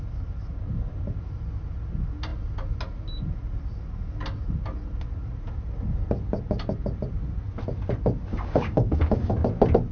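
Stylus tapping and clicking on an interactive whiteboard screen during drawing: a few scattered clicks, then a fast run of taps from about six seconds in, loudest near the end, over a steady low hum.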